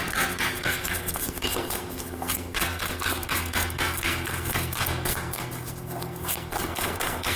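A tarot deck being shuffled overhand, a quick irregular patter of soft card slaps, about three to five a second, easing off briefly near the end.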